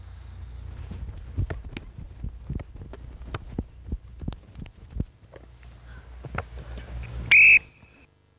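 Irregular thuds of feet running on a grass pitch over a low wind rumble, then a short, loud whistle blast near the end.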